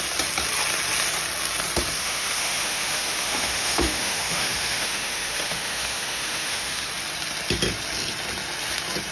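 Ground-beef burger patties sizzling steadily in a frying pan, with a few sharp clicks and knocks of a spatula against the pan as the patties are pressed and moved.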